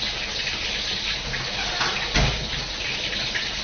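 Chayote and tofu stew simmering in a wok on a gas burner: a steady watery hiss, with one soft knock about two and a half seconds in.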